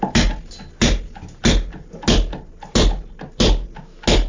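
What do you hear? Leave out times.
Wooden pestle pounding in a tall wooden mortar.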